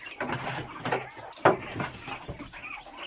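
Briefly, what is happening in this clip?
A caged flock of white giant quail clucking and calling.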